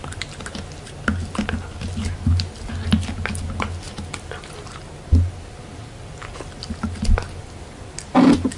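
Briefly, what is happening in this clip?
Pomsky dog biting and chewing a dried pork chew: irregular crunchy bites and gnawing clicks.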